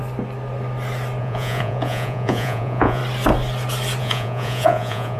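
A hand smoothing and pressing a sheet of card stock down onto a sticky hold-down mat: soft paper rubbing and scraping, with a few sharper rubs or taps about halfway through and near the end, over a steady low hum.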